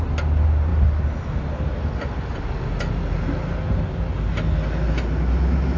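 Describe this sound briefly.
Steady low rumble of an idling vehicle engine and traffic, with occasional light sharp clicks.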